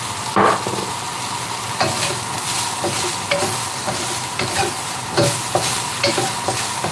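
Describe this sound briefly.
Sliced peppers, sweet corn and mushrooms sizzling in a wok while a wooden spatula stirs them, with irregular knocks and scrapes of the spatula against the pan.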